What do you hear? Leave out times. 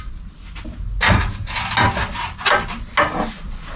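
Motorcycle exhaust pipe and silencer being handled and pushed together at a workbench: an irregular run of metal knocks, clunks and scraping.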